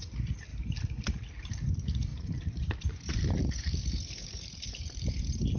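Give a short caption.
Wind rushing over the microphone of a camera held on a moving bicycle.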